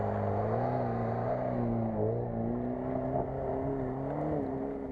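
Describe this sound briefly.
Lada Niva engines working on a snowy off-road slope.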